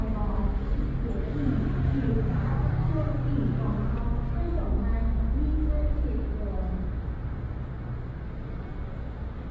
Tongxiao Station, Tongxiao Township - In the station hall
In the station hall
Miaoli County, Taiwan, January 2017